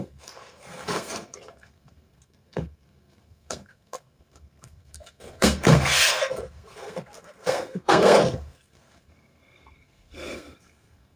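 Handling noise close to the microphone as the recording device is moved at a desk: scattered clicks and knocks with rustling, the loudest bursts starting suddenly about halfway through and again a couple of seconds later.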